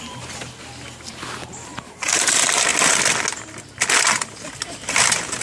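Plastic bag crinkling as it is handled in bursts: a long burst of about a second, then three shorter ones.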